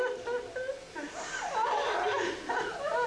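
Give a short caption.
Several people sobbing and wailing in distress, their cries rising and falling and overlapping in uneven bursts.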